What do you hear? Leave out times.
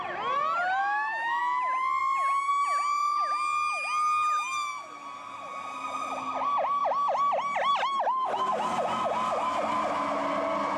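Emergency vehicle sirens, several sounding together, alternating between slow rising and falling wails and fast yelps.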